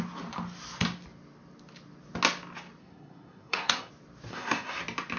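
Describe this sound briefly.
Small hand tools and phone parts being handled on a tabletop: an irregular series of sharp clicks and knocks as a precision screwdriver, tweezers and a plastic bit case are picked up and set down, with rustling and scraping between them.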